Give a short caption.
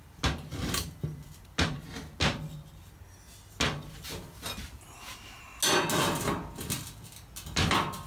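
A small Briggs & Stratton engine block knocked and set down on a workbench as it is turned over by hand.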